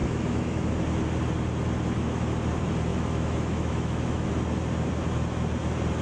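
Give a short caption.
Steady drone of a single-engine Cessna's piston engine and propeller, heard from inside the cabin in cruise flight.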